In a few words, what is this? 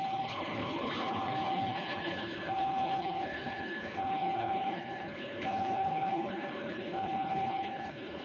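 level crossing bell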